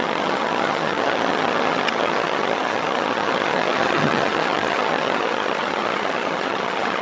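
Ocean surf: a steady, even rush of breaking waves and shallow water washing over sand.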